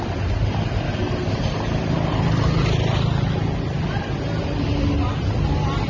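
Street ambience dominated by a low motor rumble that swells to its loudest about three seconds in, typical of a motorbike riding past.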